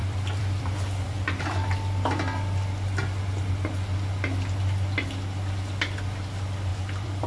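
Wooden spatula stirring chicken pieces in tomato sauce in a stainless steel pan: irregular wet scrapes and light knocks against the pan, about once or twice a second, over a steady low hum.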